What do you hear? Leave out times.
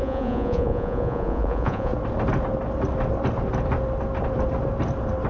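Skid steer loader's engine running steadily with a constant whine.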